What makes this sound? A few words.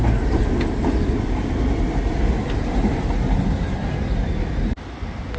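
tram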